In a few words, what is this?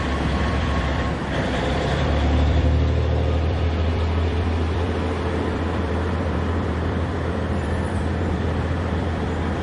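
train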